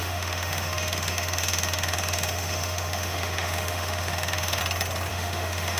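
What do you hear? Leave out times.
Drilltech water-well drilling rig drilling rock with a down-the-hole air hammer and 9-inch bit. It gives a loud, steady, fast hammering rattle over the even hum of the rig's engine and air compressor.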